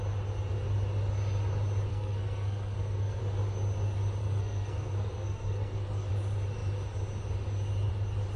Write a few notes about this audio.
Ignition of a 65 MW electric arc furnace melting scrap into steel at Thy Marcinelle. Binaural. Zoom H2 with OKM ear mics.